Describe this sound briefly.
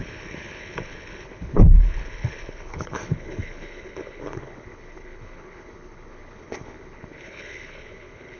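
Scattered clicks and knocks as a car's door is opened and someone climbs into the driver's seat.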